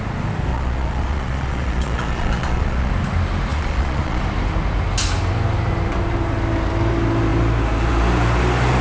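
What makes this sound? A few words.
traffic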